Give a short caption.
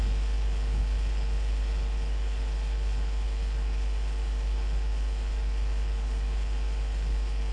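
Steady low electrical hum, mains hum with faint evenly spaced overtones, and nothing else.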